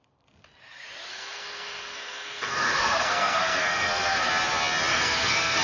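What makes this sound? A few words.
angle grinder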